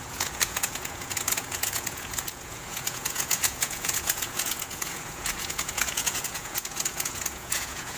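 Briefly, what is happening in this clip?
Foil seasoning sachet crinkling as it is handled and shaken out over the pan.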